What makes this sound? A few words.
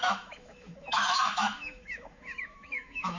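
goose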